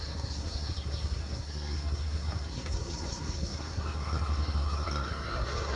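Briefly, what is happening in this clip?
Outdoor hillside ambience: a steady low rumble under a high, fast-pulsing insect trill.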